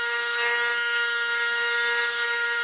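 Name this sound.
rotary tool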